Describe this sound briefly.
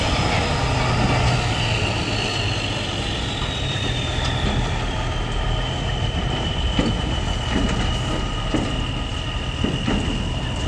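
Kenworth semi truck's diesel engine running as it moves slowly off, towing two belly-dump trailers.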